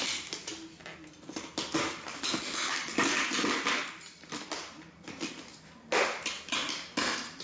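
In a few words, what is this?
footsteps on debris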